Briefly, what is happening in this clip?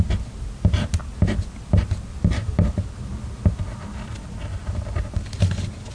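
Diamond colored pencil writing and colouring on kraft paper: a faint, irregular run of short scratchy strokes and light taps of the pencil tip.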